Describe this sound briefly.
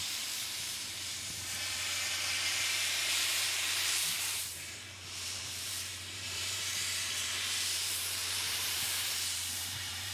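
Steam locomotive C56 160 hissing steam without a break.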